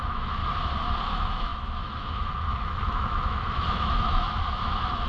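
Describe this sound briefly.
Wind noise buffeting the camera microphone over the steady hiss of sliding downhill on packed, tracked snow.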